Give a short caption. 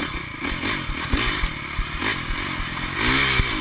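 Motocross bike engine running steadily at low revs.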